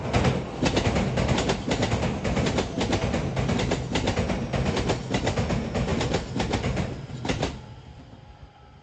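JR West 227 series six-car electric train passing close, its wheels clattering over the rail joints in a fast run of sharp clicks. The clatter dies away about seven seconds in as the train moves off.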